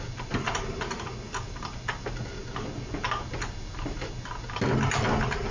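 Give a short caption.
Small clicks and handling noises from a leak-down tester's air-hose coupler and fittings being worked, over a low steady hum.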